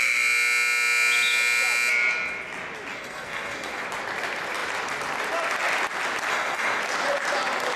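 Scoreboard buzzer sounding once for about two seconds, signalling the end of the wrestling period as the wrestlers break apart, followed by crowd noise and voices in the gym.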